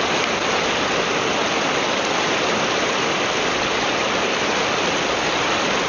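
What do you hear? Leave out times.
Fast mountain river rushing over rocks and through rapids: a steady rush of water.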